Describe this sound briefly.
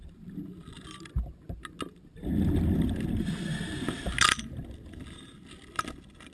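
Scuba diver's breathing heard underwater.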